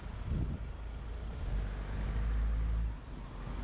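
Street traffic: cars driving past on the road beside the sidewalk, with a louder low engine rumble in the second half that drops off suddenly near the end.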